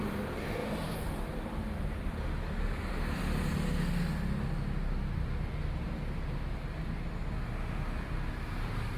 Walking on the street, Traffic Sound, Various shops, Convenience Store
Yancheng District, Kaohsiung City, Taiwan, 13 May 2014